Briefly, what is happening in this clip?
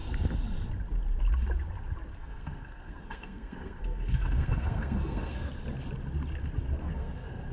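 Scuba diver breathing through a regulator underwater.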